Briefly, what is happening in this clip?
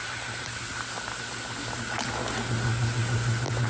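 A pot of soup boiling hard, stirred with a metal ladle that clicks against the pot a few times.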